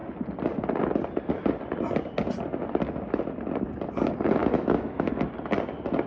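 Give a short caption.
Fireworks and firecrackers going off all around in a dense, unbroken crackle of pops and bangs.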